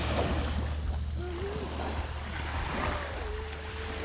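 Shoreline ambience: small waves lapping on a sandy beach under a steady high hiss and low rumble, with faint distant voices.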